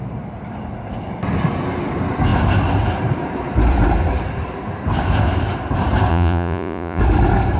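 MAX light rail train passing close by, its wheels rumbling and clattering on the track, with about five loud clunks at uneven spacing.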